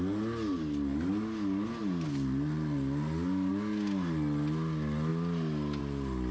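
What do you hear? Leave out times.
Side-by-side UTV engine idling.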